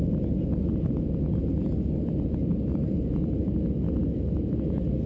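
Cabin noise of an Airbus A319-112 climbing out after takeoff: a loud, steady low rumble of its CFM56 engines and the airflow, heard from a window seat by the wing, with many faint, irregular ticks and rattles over it.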